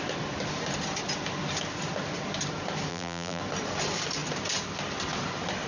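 Irregular light metal clicks and taps as plate-and-fin radiator core parts, flat plates and corrugated fin strips, are laid and pressed by hand into the stacking channel of a core assembling machine, over a steady factory hum. The sharpest tap comes a little past the middle.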